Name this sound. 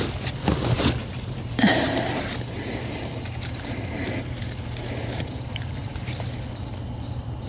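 plant handling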